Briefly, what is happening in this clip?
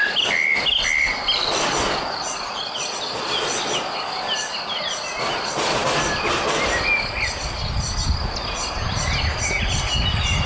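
Outdoor ambience of a steady, pulsing high insect trill with bird chirps.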